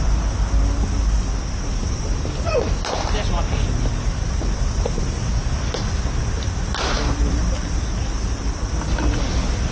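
Cricket bats striking balls in the practice nets: three sharp cracks, about two and a half seconds in, about five and a half seconds in and a second after that. Behind them runs a steady high-pitched hum.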